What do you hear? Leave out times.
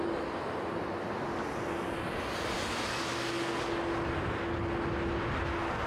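Boeing 777F freighter's GE90 turbofans running at low taxi power, a steady whine over the rush of strong wind on the microphone.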